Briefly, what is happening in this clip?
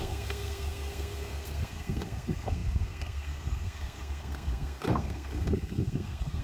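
Ram 1500 pickup's 3.6-litre V6 idling.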